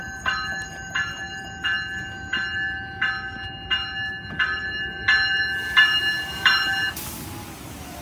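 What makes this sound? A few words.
train bell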